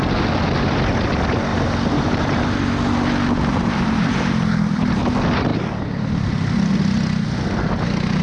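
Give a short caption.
Briggs & Stratton LO206 single-cylinder four-stroke kart engine running hard, heard close from onboard. Its pitch falls and climbs back several times as the kart slows for corners and accelerates out.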